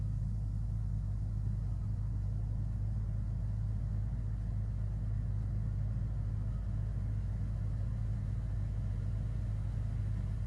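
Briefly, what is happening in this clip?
Steady low hum throughout.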